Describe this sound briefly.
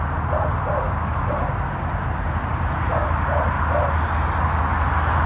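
A dog barking in the distance, short barks in quick runs of three or four, repeated throughout.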